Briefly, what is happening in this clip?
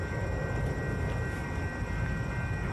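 Commuter train approaching from far down the line: a low, steady rumble.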